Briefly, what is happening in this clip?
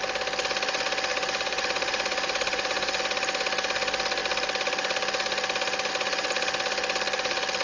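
Film projector running steadily, a constant mechanical whir of its film-advance mechanism with a few fixed steady tones and no change in level.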